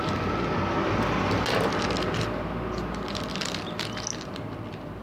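Small plastic figure packaging being handled and opened by hand: scattered light clicks and crinkles, with one sharp plastic crack about one and a half seconds in, over a steady low background rumble that swells a little and then fades.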